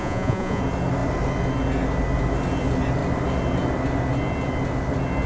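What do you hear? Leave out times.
Steady drone of heavy machinery running: a low hum with faint high-pitched whines that come and go.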